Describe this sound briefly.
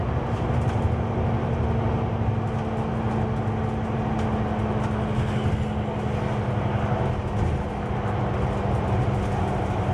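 Scania/Alexander Dennis Enviro400 double-decker bus under way, heard from inside the lower saloon: a steady diesel engine drone over tyre and road rumble.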